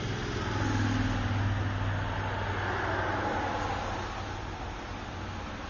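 A car passing on a wet road, its tyres hissing on the wet surface, swelling about half a second in and fading away over the next few seconds, over steady traffic noise.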